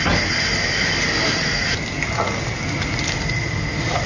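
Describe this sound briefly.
Steady low hiss from the gas hob where the pans are heating.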